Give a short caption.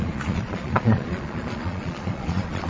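A small wipe rubbing over the back of a GTX 1050 Ti graphics card's circuit board: soft scratchy strokes with a few light clicks, over a low steady hum.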